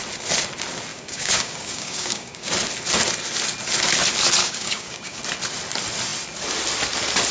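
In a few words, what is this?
cat tunnel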